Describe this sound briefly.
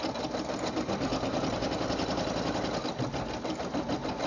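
Brother PE800 embroidery machine stitching a design, its needle running in a fast, steady, even rhythm.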